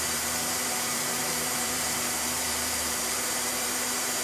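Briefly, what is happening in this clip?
Hitachi Seiki HiTec-Turn 20S III CNC lathe running through its program cycle: a steady machine whir with a constant hum.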